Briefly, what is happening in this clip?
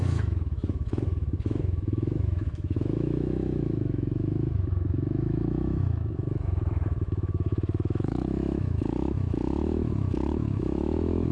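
SSR SR125 pit bike's 125cc four-stroke single-cylinder engine running as the bike is ridden. Its pitch rises and falls repeatedly as the throttle is worked.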